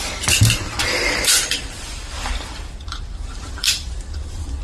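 Several sharp plastic clicks at irregular intervals, with light rustling between them, as a phone is pushed into the clamp of a chest-strap phone holder.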